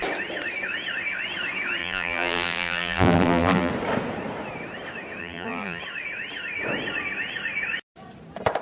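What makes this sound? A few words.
siren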